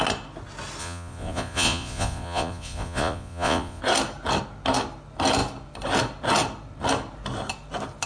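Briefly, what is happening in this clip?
Bialetti New Brikka moka pot being screwed together.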